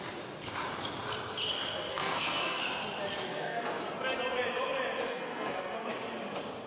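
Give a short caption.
Echoing sports-hall background of voices and chatter, with scattered knocks and a couple of short high-pitched tones.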